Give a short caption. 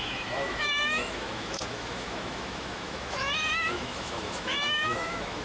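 Hungry stray cats meowing for food.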